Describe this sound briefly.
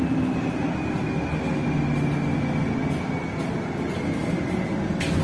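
Inside a moving city bus: the steady drone of the engine and drivetrain with road noise.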